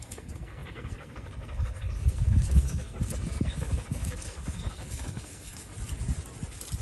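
Chickens feeding from a tray of greens: a busy run of pecking taps and low, soft clucking, with one brief high chirp from a small bird a little past the middle.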